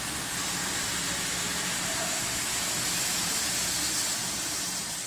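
Steam hissing steadily from the LMS Jubilee Class 4-6-0 locomotive Galatea, with no regular beat. It fades away near the end.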